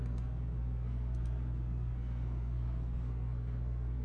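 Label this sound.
hum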